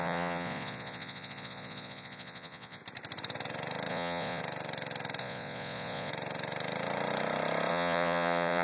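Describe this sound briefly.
Wheel Horse garden tractor's engine working under load in deep mud, its revs rising and falling several times and sagging briefly early on.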